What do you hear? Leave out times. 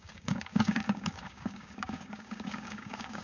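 Small live fish tipped out of a slatted tube fish trap into a plastic bucket.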